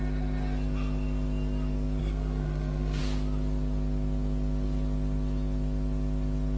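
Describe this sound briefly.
Steady electrical mains hum, low and unchanging.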